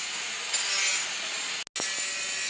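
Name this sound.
shovel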